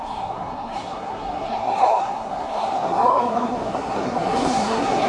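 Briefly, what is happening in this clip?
Stockholm subway train pulling in.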